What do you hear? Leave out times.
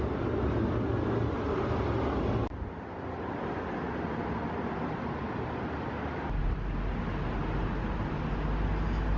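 Steady, loud road traffic noise from a busy road.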